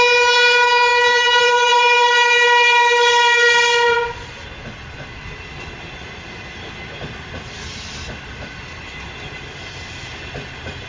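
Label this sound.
train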